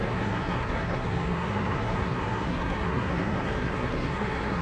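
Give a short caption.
IMT tractor's diesel engine running steadily under way, heard from inside the cab.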